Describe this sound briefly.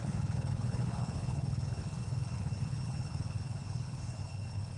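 Motorcycle engine running, a low pulsing rumble that slowly fades, with a faint steady insect drone above it.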